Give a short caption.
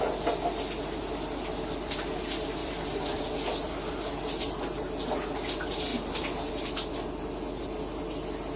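Shower running: a steady rush of water with irregular spatters and drips.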